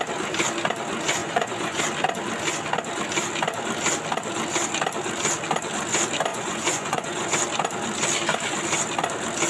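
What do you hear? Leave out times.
Heidelberg GTO two-colour sheetfed offset printing press running at production speed: a steady, fast, even mechanical clatter as the cylinders turn and sheets feed through, one clack after another.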